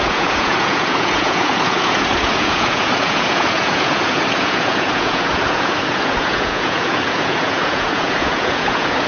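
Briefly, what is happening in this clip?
Small rocky mountain stream running over stones: a steady rush of water.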